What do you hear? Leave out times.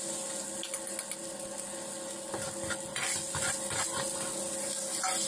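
A metal spatula stirring and scraping rice as it fries in a pan, with a steady sizzle and many small clicks of metal on the pan.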